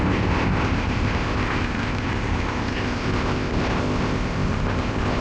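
BMW R1100GS motorcycle on the move at a steady speed: its air-cooled flat-twin boxer engine running under a steady rush of wind and road noise.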